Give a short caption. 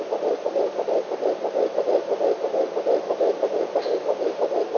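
Fetal heartbeat picked up by a Sonotech Pro handheld fetal Doppler and played through its speaker: a fast, steady run of rhythmic whooshing pulses from the baby's heart.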